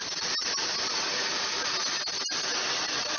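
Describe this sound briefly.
The plasma torch of a DAMA GMDC-3100 CNC cutting machine cutting through steel plate: a steady, high-pitched hiss.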